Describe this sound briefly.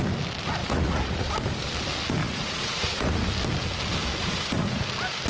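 Daytime coloured-smoke fireworks.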